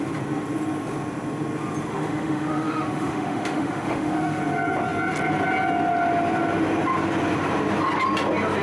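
Running noise heard at the gangway between a KiHa 28 and a KiHa 52 diesel railcar under way: DMH17-series diesel engines and wheels on the rails, with occasional sharp clanks from the steel gangway plates as the cars shift against each other. About four and a half seconds in, a high squeal sounds for a couple of seconds.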